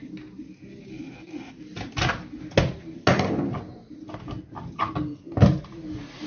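Scattered clicks and knocks of a rotary hammer's plastic housing and metal motor parts being handled as it is taken apart and the armature is pulled out. The loudest knock comes near the end.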